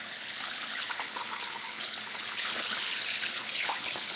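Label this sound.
faucet sprayer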